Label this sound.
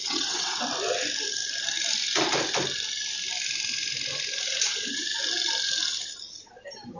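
fastening tool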